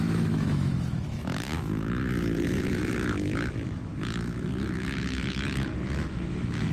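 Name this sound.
dirt bike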